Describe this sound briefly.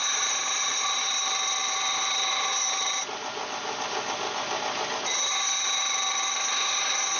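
Electric disc sander running while a small brass part and the stainless steel bolt end in it are sanded flat.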